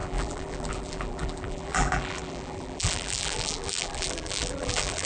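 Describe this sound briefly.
Disposable plastic gloves crinkling and rustling as hands spread and press sushi rice over nori on a bamboo rolling mat.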